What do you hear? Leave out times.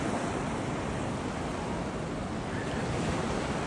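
Surf breaking on a sandy beach.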